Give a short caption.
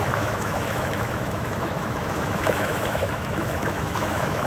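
Harbour waterfront ambience: small waves washing and lapping at the shore in gentle surges, over a steady low mechanical hum.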